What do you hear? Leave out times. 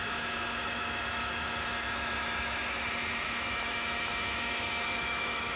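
Electric swimming pool pump motor running steadily: a constant mechanical hum with several high steady tones on top, unchanging throughout.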